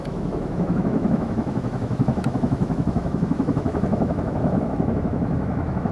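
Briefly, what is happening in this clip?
Tandem-rotor Chinook helicopter hovering low over water.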